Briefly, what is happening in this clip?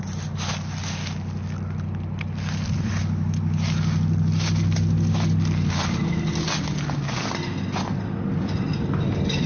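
Footsteps on grass and pavement over a car engine's low, steady hum.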